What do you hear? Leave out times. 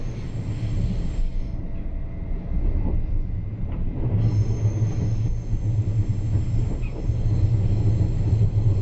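Inside a RABe 526 (Stadler FLIRT) electric multiple unit rolling through a station throat: steady rumble of wheels on rails, with high-pitched squealing that comes and goes in several stretches.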